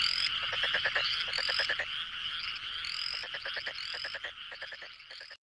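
A chorus of frogs calling: a dense, steady high trill with a short rising peep about every second and a half, and bursts of rapid pulsed croaks beneath. It grows quieter in the last couple of seconds and cuts off shortly before the end.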